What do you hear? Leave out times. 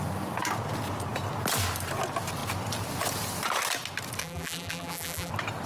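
Scattered sharp knocks and crackles of hands and feet at work by a loaded bottle-collecting cart on leaf-strewn ground.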